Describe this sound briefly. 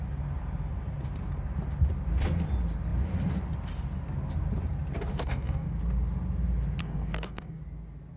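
Ford 460 V8 engine of a 1990s Jayco Class C motorhome running under way, a steady low drone heard from inside the cab, with scattered rattles and knocks.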